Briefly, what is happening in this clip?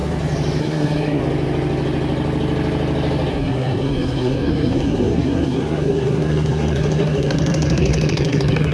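Diesel locomotive engine idling with a steady low throb.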